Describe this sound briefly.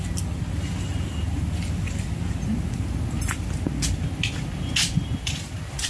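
Footsteps in rubber flip-flops and phone handling noise: irregular slaps and clicks over a low wind rumble.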